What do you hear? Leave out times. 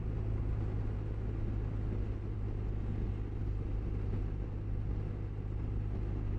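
BMW R1250RT motorcycle at a steady cruise, its 1250 cc boxer-twin engine droning evenly under wind rush on a helmet-mounted camera.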